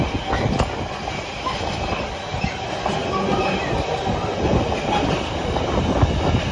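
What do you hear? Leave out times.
Container freight train's flat wagons rolling past close by, wheels clattering steadily over the rail joints.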